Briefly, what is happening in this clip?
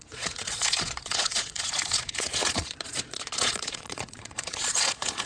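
Wrapper of a Topps Chrome basketball card pack crinkling and tearing as it is opened and handled by hand.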